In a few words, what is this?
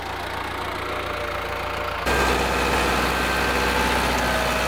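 tractor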